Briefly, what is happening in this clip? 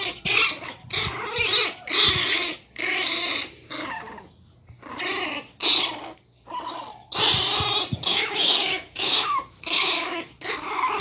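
Miniature pinscher puppies growling and barking in rough play over a cloth toy, short calls coming in quick succession, some sliding down in pitch.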